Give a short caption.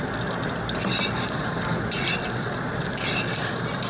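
Food sizzling in a hot stone pot, a steady hiss.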